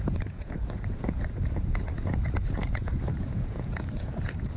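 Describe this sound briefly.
Footsteps crunching through snow, a run of short sharp crunches, over a steady rumble of wind on the microphone.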